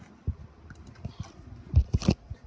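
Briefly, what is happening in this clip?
Scattered light clicks of typing on a computer keyboard.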